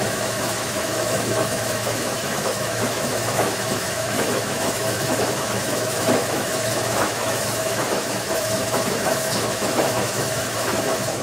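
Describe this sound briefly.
Automatic washing machine running loaded, a steady motor hum and whine over a churning noise.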